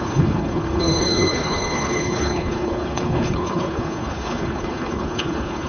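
High-frequency plastic welding machine humming steadily, with a high steady tone for about a second and a half starting about a second in, and a few light clicks near the end.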